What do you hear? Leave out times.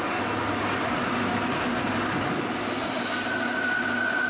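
Norfolk Southern freight train approaching behind its diesel locomotives: engine and rail noise growing steadily louder as it nears.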